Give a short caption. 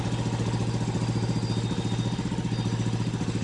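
KTM LC4 single-cylinder four-stroke motorcycle engine catching suddenly and running at a steady idle, now running again after being brought back to life.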